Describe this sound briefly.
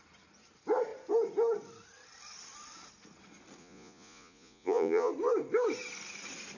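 Siberian husky barking in short bursts of two to four barks, again and again, while it chases a radio-controlled truck. Under the barks runs the steady high whine of the HPI Savage Flux HP's brushless electric motor.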